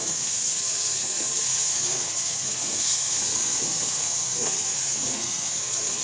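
Okra and other vegetables frying with tempering spices and curry leaves in hot oil in a steel kadai, stirred with a wooden spatula: a steady sizzling hiss.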